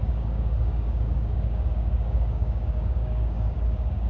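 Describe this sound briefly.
Steady low rumble of a truck's engine and tyres heard from inside the cab while driving through a road tunnel.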